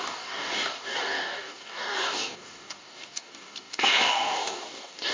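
A person breathing hard close to the microphone, about one heavy breath a second, winded from riding a mountain bike uphill. A few small clicks fall in a short pause in the breathing about two and a half seconds in.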